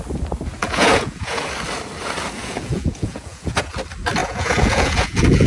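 Snowstorm wind buffeting the microphone in uneven gusts, a low rumble with hiss that swells loudest about half a second in.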